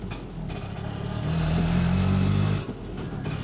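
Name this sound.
engine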